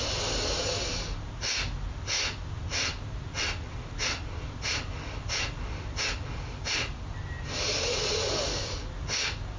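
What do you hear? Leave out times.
A woman's rhythmic nasal breathing: a long, soft inhale through the nose.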